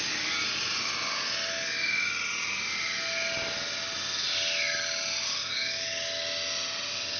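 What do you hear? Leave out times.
A carbon-steel kukri blade being ground on a large motor-driven grinding wheel: a loud, harsh grinding whose pitch sweeps up and down as the blade is worked against the wheel.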